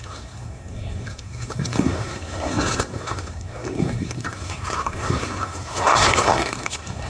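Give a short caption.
Hands digging and sloshing through shallow muddy water and grabbing a catfish.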